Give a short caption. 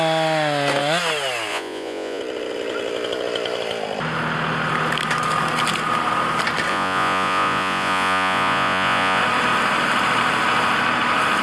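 Gas chainsaw running at full throttle through a tree trunk.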